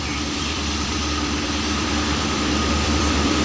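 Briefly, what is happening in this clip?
Alsthom AD24C diesel-electric locomotive hauling a passenger train past, its diesel engine drone growing louder as it approaches.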